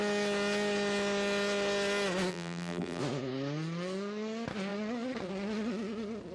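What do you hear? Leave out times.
Three rally cars leave a start line one after another.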